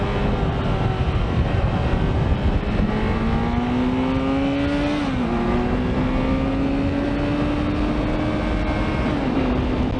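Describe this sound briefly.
Kawasaki Z900 motorcycle's inline-four engine running under way, pulling through the gears.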